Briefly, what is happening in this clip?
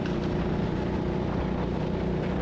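Go-kart running at speed, heard from its onboard camera: a steady motor drone under wind and rattle noise.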